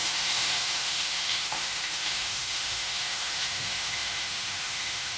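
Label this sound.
frying food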